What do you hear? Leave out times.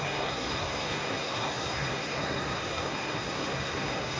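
Steady mechanical drone with a rushing noise and several high, steady whines.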